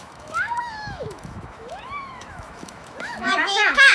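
A young girl's high voice calling out in three separate rising-and-falling whoops of glee, then excited children's chatter near the end.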